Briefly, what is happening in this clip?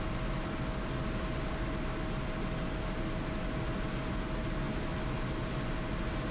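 Helicopter in flight heard from inside the cabin: steady, loud rotor and engine noise with a constant whine running through it.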